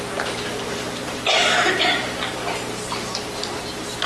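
Low, steady background of a large seated audience of schoolchildren in a gym, with faint stirrings and a steady hum. One short, sharp, noisy burst stands out about one and a half seconds in.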